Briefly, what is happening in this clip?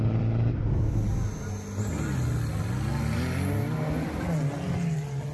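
Engine of a turbo-diesel off-road drag truck heard from inside the cab.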